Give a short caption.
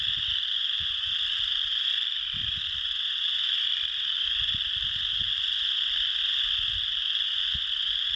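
Chorus frogs calling in a dense chorus, many trilling calls overlapping into one continuous high-pitched sound.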